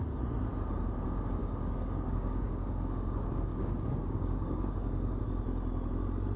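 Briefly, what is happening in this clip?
Sport motorcycle engine under way, its pitch rising and falling with the throttle, over heavy wind noise on a bike-mounted camera's microphone.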